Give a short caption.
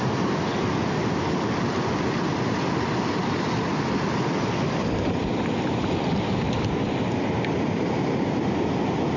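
Steady rush of river current flowing over rocks, an even, unbroken noise.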